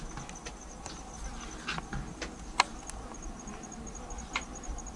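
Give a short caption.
Insect chirping in a steady, rapid pulsed trill.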